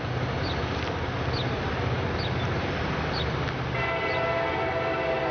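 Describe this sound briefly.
Distant approaching freight train led by an EMD SD45-2: steady low rumble of its diesel locomotives.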